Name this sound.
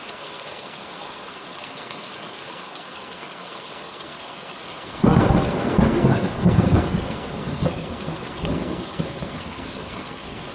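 thunderstorm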